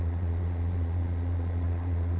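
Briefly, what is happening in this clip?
Backhoe loader's diesel engine running steadily at a low, even drone while the backhoe digs.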